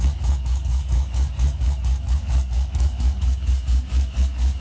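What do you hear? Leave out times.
Supercharged V8 of a fifth-generation Chevrolet Camaro idling. It starts steady with a high whine over it.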